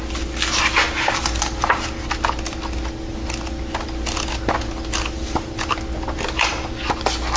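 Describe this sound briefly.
Hardcover book handled and its pages flipped by hand: soft paper rustles and swishes with scattered light taps and clicks of the cover and pages, the sharpest tap late on. A steady low hum lies underneath.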